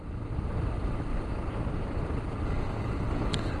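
A Dafra Next 300 motorcycle under way: a steady rush of wind on the microphone mixed with engine and road noise, growing slightly louder.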